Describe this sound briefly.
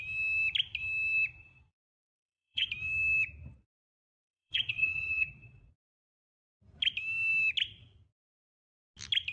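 Ashy tailorbird (Orthotomus ruficeps) singing.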